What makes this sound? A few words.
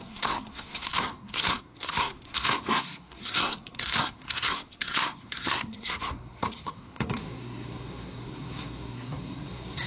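frying pan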